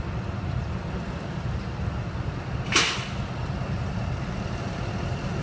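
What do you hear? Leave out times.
ZCU-20 diesel-electric locomotive pulling away slowly with a steady low engine rumble.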